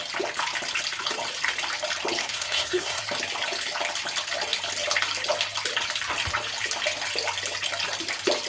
Sound effects > Natural elements and explosions
Stream of water from a fountain located in Piemonte, Italy. Recorded using a Zoom H4N.
water, splash